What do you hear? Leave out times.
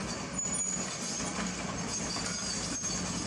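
Kobelco SK200 hydraulic excavator running steadily under load while digging, with high metallic squeals and a few sharp clanks from its tracks and bucket.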